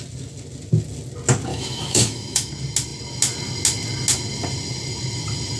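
Metal spoon clinking against the mixing bowl while stirring lumps out of a glutinous rice flour and coconut milk batter: a run of about eight sharp clinks, two or so a second, the loudest about two seconds in.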